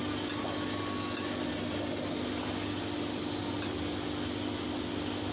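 A steady low hum, with a few faint light clicks of a spoon and small glass bowls being handled as chopped fruit is added to a bowl of custard.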